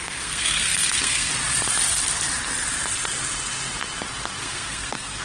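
Light rain pattering: a steady hiss with irregular sharp ticks and crackles scattered throughout.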